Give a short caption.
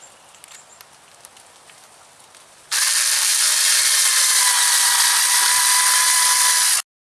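Power drill driving screws into an old wooden window frame.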